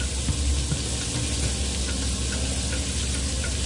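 Battered catfish fillets deep-frying in hot peanut oil in a stainless steel pan: a steady sizzle with a few small pops scattered through it.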